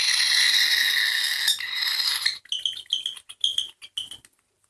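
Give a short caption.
A hungry fledgling finch begging for food: three long runs of loud, harsh, rapid calls while it is spoon-fed. Between the runs come quieter stretches of small ticks.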